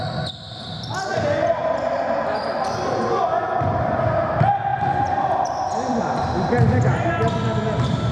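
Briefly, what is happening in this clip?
A basketball being dribbled and bouncing on a hardwood gym floor during play, with players' voices calling out across the reverberant hall.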